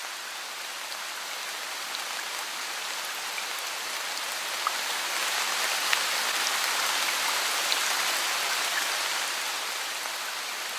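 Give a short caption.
Steady hiss of water like rain.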